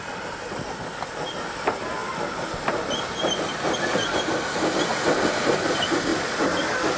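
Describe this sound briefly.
South African Railways GMAM Garratt steam locomotive moving slowly past with a steady hiss of steam.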